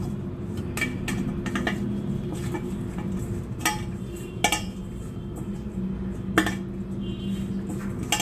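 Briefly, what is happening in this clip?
Peeled prawns being mixed with turmeric by hand in a stainless-steel bowl.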